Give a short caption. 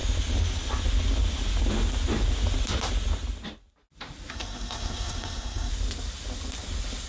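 Firewood burning in a brick Russian stove.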